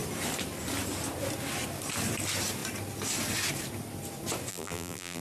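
Hands squishing and turning marinated chicken pieces in a steel bowl: faint, soft wet rubbing sounds now and then.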